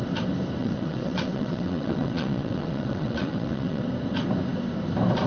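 A light tick repeating evenly about once a second over the steady low hum of a car, typical of a turn-signal or hazard-light indicator clicking inside a stopped car.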